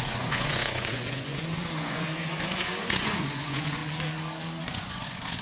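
Mitsubishi Lancer Evolution rally car driving past at speed, its turbocharged four-cylinder engine rising and falling in pitch through the gears. The engine sound drops away about four and a half seconds in.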